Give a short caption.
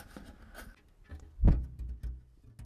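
A brief burst of TV static.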